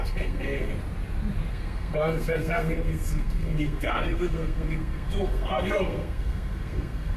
婦聯公園, Taipei City, Taiwan - Two elderly
Songshan District, Taipei City, Taiwan